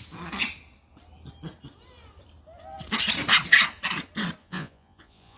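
Macaques screaming during a squabble: a harsh burst of screams at the very start, then a run of several short screams about two and a half to four and a half seconds in.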